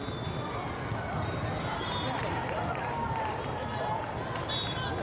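Reverberant hubbub of a large sports hall: many overlapping voices of players and spectators talking and calling, with scattered thuds of balls from play on nearby courts.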